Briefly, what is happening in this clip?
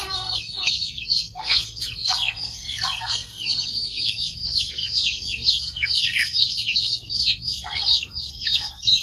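Many birds chirping densely and without a break, in rapid short falling peeps.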